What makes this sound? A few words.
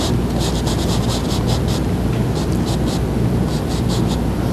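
paintbrush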